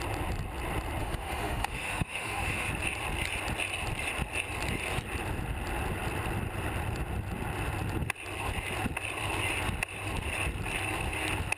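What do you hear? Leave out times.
Steady, loud road rumble and wind noise picked up by a GoPro on a bicycle seatpost while riding, with frequent small knocks and rattles from the road jolting the mount.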